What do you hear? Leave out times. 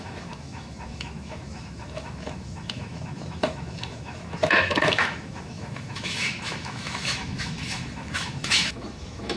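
A spanner working hydraulic hose fittings under a car: scattered metallic clicks and knocks at irregular intervals, with a faint steady background between them.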